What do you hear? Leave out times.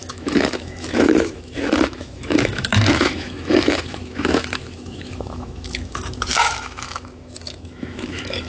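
Close-miked mouth crunching and chewing of carbonated ice pillows, frozen sparkling water full of bubbles that breaks crisply.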